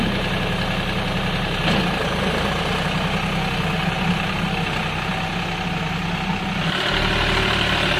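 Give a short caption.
Deutz-Fahr tractor's diesel engine running steadily while pulling a laser land leveller through loose soil.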